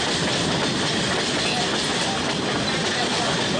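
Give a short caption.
Steady, continuous rumble and rattle of a moving vehicle in motion.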